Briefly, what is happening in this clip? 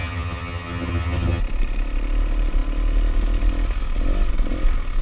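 Off-road motorcycle engine running under the rider as it crosses sand, with a deep rumble underneath.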